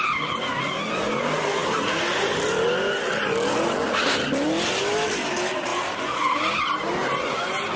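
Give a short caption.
Cars doing donuts and burnouts, engines revving up and down over and over above a continuous squeal of spinning tires.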